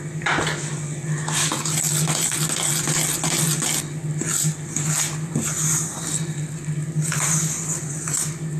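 A spoon stirring flour into a soft, buttery dough in a stainless steel bowl: scratchy scraping and rustling with sharp clicks where the spoon knocks against the bowl, over a steady low hum.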